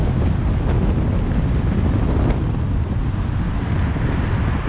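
Steady road and wind noise from a moving car, a low rumble with no distinct events.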